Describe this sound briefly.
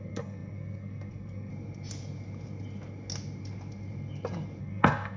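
Scattered light clicks and taps of food being handled by hand at a kitchen counter.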